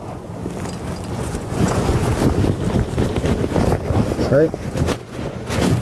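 Nylon climbing cord rustling and scraping as it is handled and tied into an overhand knot, with scattered small clicks.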